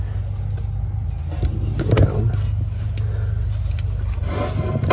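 Steady low hum with sharp metallic clinks and knocks of tools and clip leads being handled, the loudest about two seconds in and another near the end.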